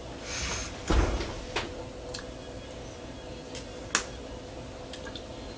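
Small handling sounds of a metal spoon as frosting is tasted from it: a dull knock about half a second in, then a few sharp little clicks, over a faint steady hum.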